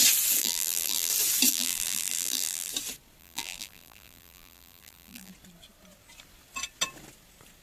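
Stir-fry sizzling in a metal wok while a spatula stirs, scraping and clacking against the pan. The sizzle cuts off abruptly about two and a half seconds in, leaving only a few faint clicks and taps.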